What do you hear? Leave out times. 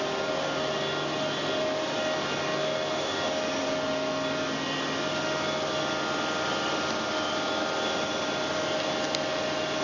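Scharmann Heavycut 3.2 floor-type boring machine running: a steady mechanical hum and whine with several held tones.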